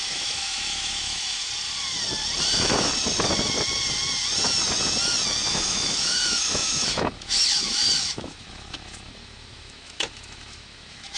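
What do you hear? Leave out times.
Handheld electric drill running as it bores through the seat's metal runner to widen a mounting hole to 8 mm.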